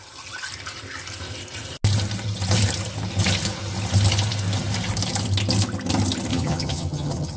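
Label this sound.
sink tap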